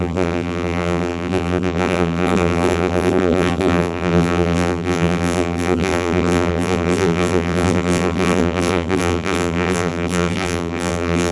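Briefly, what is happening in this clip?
Hand wrench working 10 mm bolts out of a side-by-side's front end: scattered small metallic clicks and ticks.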